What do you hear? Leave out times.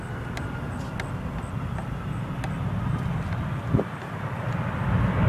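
Jet airliner approaching.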